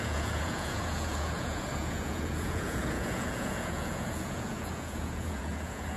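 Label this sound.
vehicle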